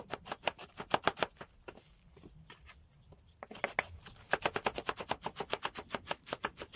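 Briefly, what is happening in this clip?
Kitchen knife shredding cabbage on a bamboo cutting board.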